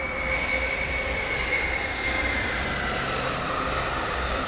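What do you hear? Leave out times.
Jet airliner diving: a rushing engine and air roar that builds, with a whine slowly falling in pitch.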